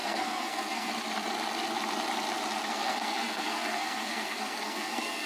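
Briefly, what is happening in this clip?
Countertop blender motor whirring steadily as it purees a thick wet mix of boiled chicken breast and soaked kibble, the chicken loading the motor down.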